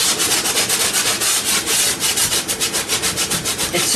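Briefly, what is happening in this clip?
Stiff bristle brush scrubbing acrylic paint onto a canvas in quick back-and-forth strokes, in three spells with short pauses between.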